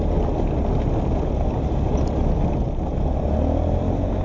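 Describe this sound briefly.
ATV engine running steadily as the four-wheeler is ridden over a rough dirt trail, its pitch rising and falling a little with the throttle.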